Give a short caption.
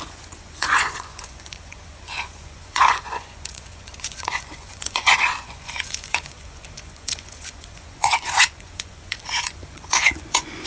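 Crumbly homemade chocolate handled on a plate covered in cling film: plastic wrap crinkling and scattered taps and scrapes of a spoon and spatula.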